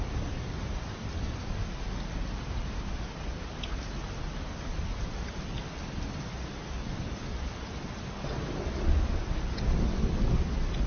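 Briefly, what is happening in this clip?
Steady rain with thunder rumbling several times.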